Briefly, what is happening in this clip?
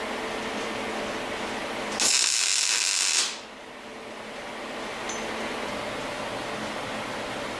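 Welder tack-welding steel motor-mount tubing.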